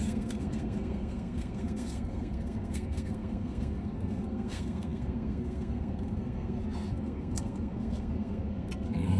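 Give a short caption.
Steady low hum inside a parked vehicle's cab, with faint clicks and rustles of a burrito wrapper being handled.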